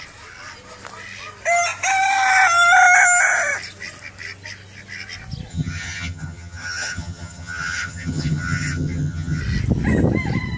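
Rooster crowing once, loud, for about two seconds starting about one and a half seconds in, with fowl clucking on and off around it. A low rumbling noise comes in near the end.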